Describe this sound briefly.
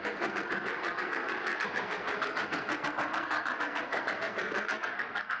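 Narrow-gauge steam locomotive pulling its train, its exhaust chuffing in a quick, even beat.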